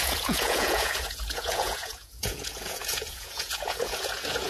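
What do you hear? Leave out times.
Muddy shallow water sloshing and splashing as it is waded through and dug into, with a few sharp knocks.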